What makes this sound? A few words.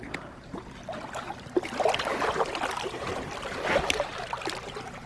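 water splashing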